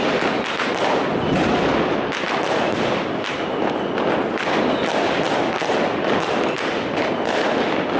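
A dense barrage of firecrackers and aerial fireworks: many bangs and crackles overlapping, several a second, without a pause.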